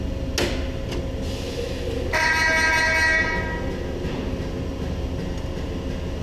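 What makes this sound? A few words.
horn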